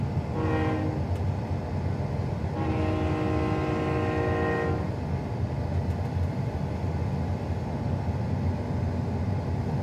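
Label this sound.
train horn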